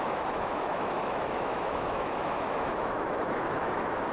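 Ocean surf breaking and washing up on a sandy beach: a steady rushing noise.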